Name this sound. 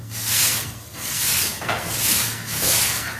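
broom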